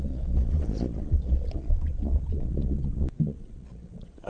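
Water sloshing and splashing at a boat's side as a large musky is held in the water and let go, with wind buffeting the microphone. A sharp knock about three seconds in, after which it goes quieter.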